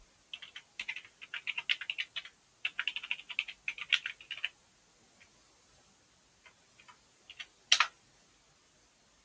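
Typing on a computer keyboard: a quick run of keystrokes lasting about four seconds, then a few single taps and one louder key press about seven and a half seconds in.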